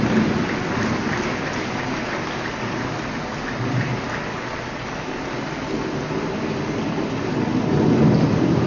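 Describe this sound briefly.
Audience applause and crowd noise, a dense roar that swells louder several times.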